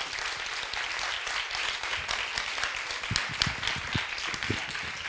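Audience applauding: many people clapping at once in a steady patter of hand claps.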